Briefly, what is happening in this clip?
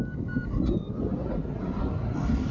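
Wind rushing over the microphone of a hang glider in flight, a steady low rumble. Through it come short, faint, high beeps in spells, typical of a flight variometer's climb tone.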